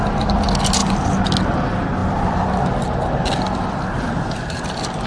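Steady road-traffic rumble, with a few faint clicks from metal pliers working a hook out of a fish's mouth.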